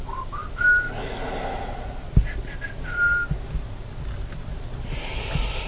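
A man whistling softly to himself: a few short notes stepping upward near the start, then one held higher note a little after three seconds in. A single click, as of a computer mouse, falls between them.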